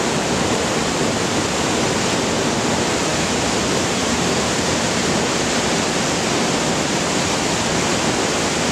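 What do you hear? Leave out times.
A tall waterfall plunging onto rocks, heard close up as a loud, steady rush of falling water.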